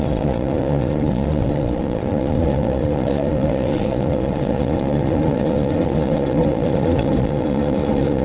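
Renault Master camper van driving at a steady speed: the engine's drone and road noise, heard from inside the cab, with a steady hum and no change in pace.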